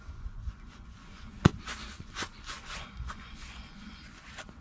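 Rustling and scraping of digging and handling soil and grass while recovering a find, with one sharp click about a second in and a run of short scrapes just after it.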